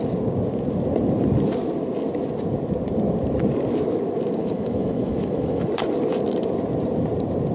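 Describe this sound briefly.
Longboard wheels rolling steadily over smooth tarmac: a continuous rumble with scattered sharp clicks and ticks.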